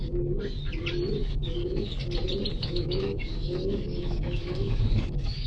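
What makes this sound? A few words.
birds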